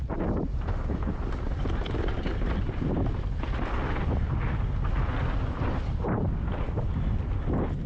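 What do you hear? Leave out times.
Wind buffeting the microphone of a helmet- or body-mounted camera on a mountain bike riding fast down a dirt trail, a steady heavy rumble. Knobby tyres on dirt and the bike's rattle come through as repeated short louder rushes over the bumps.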